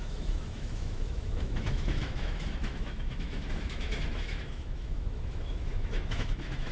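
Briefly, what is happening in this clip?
Freight train cars rolling past: a steady rumble of steel wheels on rail with a clickety-clack.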